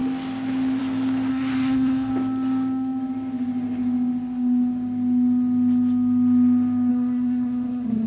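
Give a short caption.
A low sustained drone holding one note, with fainter held tones above it that change pitch slowly.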